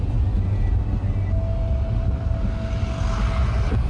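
Car driving, heard from inside the cabin: a steady low rumble of engine and road noise. A thin steady tone sounds through the middle, and a hiss swells briefly near the end.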